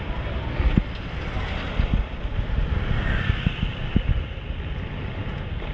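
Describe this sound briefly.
Wind and road rumble on an action camera's microphone during a bicycle ride.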